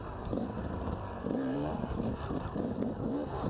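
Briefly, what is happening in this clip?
Enduro motorcycle engine revving up and down over and over as the bike is ridden over a dirt track, heard close from the bike itself.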